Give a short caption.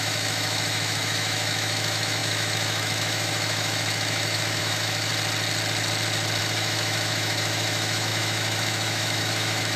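Electric sewing machine doing machine embroidery on fabric stretched in a hoop.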